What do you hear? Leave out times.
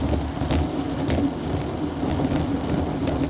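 Steady rush of wind over an action camera's microphone together with road-bike tyres rolling on asphalt at about 40 km/h.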